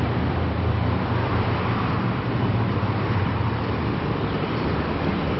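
Street traffic noise: motor vehicles running along a busy city road, with a steady low engine hum that weakens about two-thirds of the way through.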